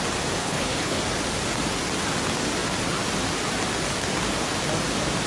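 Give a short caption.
Ravana Ella waterfall in flash flood: a steady rush of water, swollen and muddy from heavy rain upstream.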